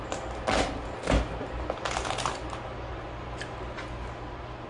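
A cooked whole crab's shell cracking and snapping as the top shell is pried off the body by hand: a sharp crack about half a second in, another about half a second later, then a cluster of smaller cracks and clicks.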